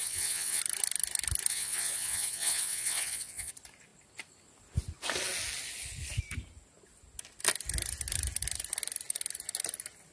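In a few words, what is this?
fishing reel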